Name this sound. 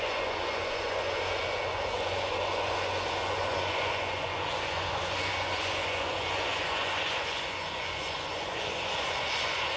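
turboprop aircraft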